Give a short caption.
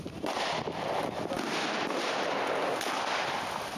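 Continuous crackle of gunfire, many shots overlapping.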